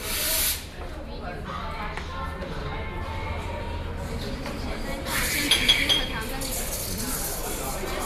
the Bund, Shanghai - the Bund
Walk along the street from the coffee shop inside, Sitting on the street, Traffic Sound, Walking through the streets of many tourists, Bells, Ship's whistle, Binaural recording, Zoom H6+ Soundman OKM II
30 November 2013, 12:31